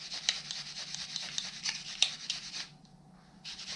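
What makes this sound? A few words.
metal tool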